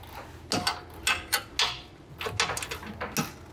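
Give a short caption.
A ratchet wrench on the ball-joint nuts.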